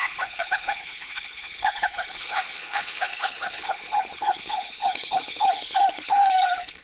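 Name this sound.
squeaky toy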